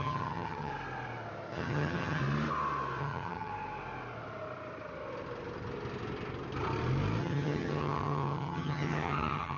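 Cummins 4BT turbo-diesel revved three times, its Holset HX30W turbo whistling. The turbo has been given a whistle modification ('pente'), and its high whistle climbs with each rev and glides down as the turbo spools down.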